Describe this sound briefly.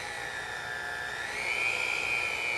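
Cuisinart Power Advantage Plus 9-speed hand mixer running with its beaters in the air, the motor whine stepping through speeds.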